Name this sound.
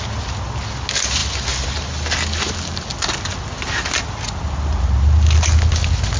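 pruning shears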